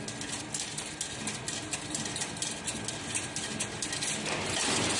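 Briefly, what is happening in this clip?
Automatic chain link fence weaving machine running, a steady hum with frequent short clicks of the wire mechanism.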